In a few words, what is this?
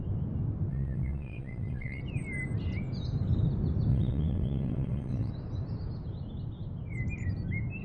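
songbird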